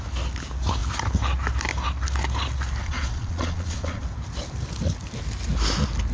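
English Staffordshire Bull Terrier chewing a wooden stick: irregular crunching and cracking of wood between its teeth, with the sharpest cracks about one and a half seconds in.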